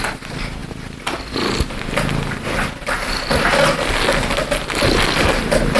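A cat purring while being stroked, with soft rustling from the hand moving over its fur and the cushions.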